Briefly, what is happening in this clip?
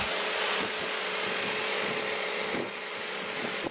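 Britclean Goldstar hot water pressure washer's electric motor and triplex plunger pump running with a steady hum, with the hiss of a foam lance spraying thick foam.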